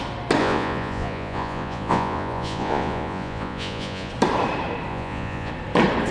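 Tennis ball struck by rackets and bouncing on the court during play: about five sharp pops at uneven intervals, each with a short echo.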